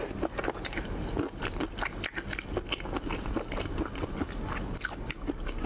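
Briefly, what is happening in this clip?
Close-miked mouth sounds of biting and chewing shrimp coated in chili sauce: a dense, continuous run of small wet clicks, smacks and crackles.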